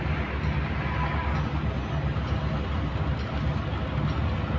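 A fishing boat's engine running steadily, a low rumble.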